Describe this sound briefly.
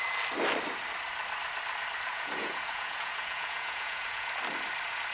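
Cessna 172's engine idling on the ground, heard from inside the cabin as a steady hum.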